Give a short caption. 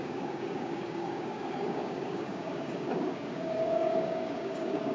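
Kaohsiung MRT Red Line electric metro train running at speed on elevated track, heard from inside the car: a steady rumble of wheels on rail mixed with the hum of the motors, with occasional clicks.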